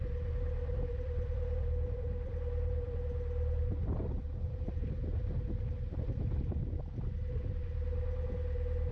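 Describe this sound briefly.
Narrowboat diesel engine running slowly, a steady low rumble with a steady hum over it. Occasional gusts buffet the microphone.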